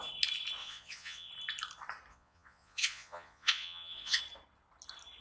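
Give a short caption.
Close-miked mukbang eating sounds: wet chewing and lip smacks with sharp clicks and squishes as soft fried puri is torn and eaten with curry by hand.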